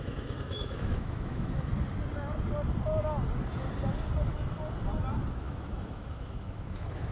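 Motorcycle riding at speed, heard through a helmet-mounted microphone: a steady low rush of wind and road noise over the engine, with a few faint voice fragments about halfway through.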